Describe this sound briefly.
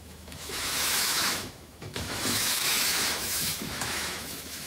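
Old cardboard box scraping and sliding across a marble tabletop as it is turned by hand, in a few drawn-out rasping strokes.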